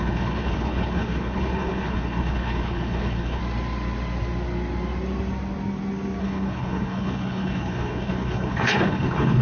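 Hitachi hydraulic excavator running steadily, its diesel engine humming under a wavering hydraulic whine as the arm swings. Near the end there is one sharp loud clank, followed by a short rattle, as the bucket strikes the bottom of the pit.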